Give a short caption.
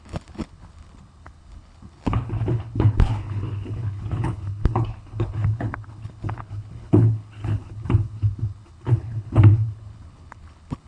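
Electric honey extractor with a top-mounted motor.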